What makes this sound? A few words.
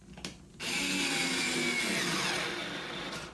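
power screwdriver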